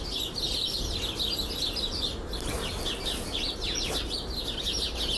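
A group of small birds chirping, with many short, high chirps overlapping in quick succession. A single sharp click sounds about halfway through.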